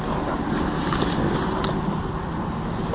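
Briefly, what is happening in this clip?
Steady wind rumble on the microphone.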